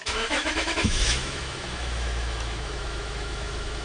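A 2006 Acura TL's 3.2-litre V6 being cold-started: the starter cranks briefly, the engine catches about a second in, and it settles into a steady idle.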